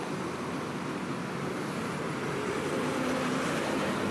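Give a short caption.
Steady road traffic: car and bus engines running and passing continuously.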